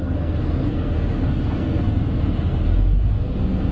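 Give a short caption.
Hidromek 220 LC excavator's diesel engine running steadily, heard from inside the cab.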